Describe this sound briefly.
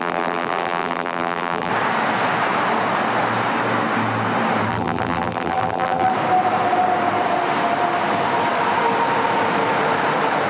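Steady freeway traffic noise, a constant rush of passing cars and trucks.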